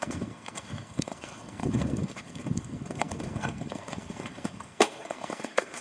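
Hoofbeats of a cantering horse on a sand arena, a run of dull thuds and sharper knocks, with one loud sharp knock about four and a half seconds in.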